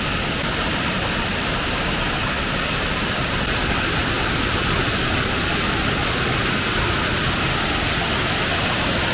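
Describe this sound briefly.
Steady, unbroken rush of a twin waterfall, two falls pouring down rock into a plunge pool.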